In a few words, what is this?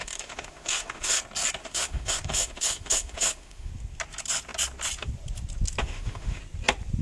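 ratchet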